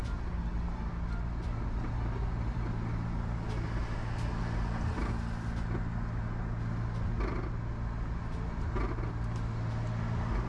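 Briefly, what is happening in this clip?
Steady low engine and road rumble heard inside a car's cabin, with a few faint rustles over it.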